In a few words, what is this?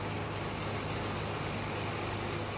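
combine harvester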